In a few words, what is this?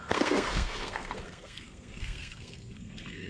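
fish splashing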